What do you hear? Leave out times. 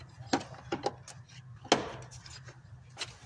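About five scattered clicks and knocks as a car battery's terminal clamp is put back on its post and secured.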